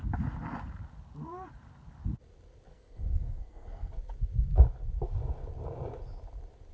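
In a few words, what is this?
climber grunting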